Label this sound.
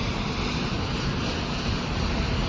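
jet engine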